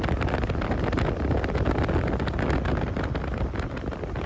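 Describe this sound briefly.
Wind rushing and buffeting over the microphone of a moving motorcycle: a steady low rumbling rush with no let-up.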